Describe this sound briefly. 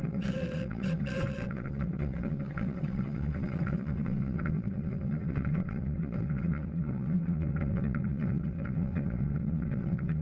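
Small heritage locomotive running along the track, heard up close from low on its body: a steady rumble with wind on the microphone.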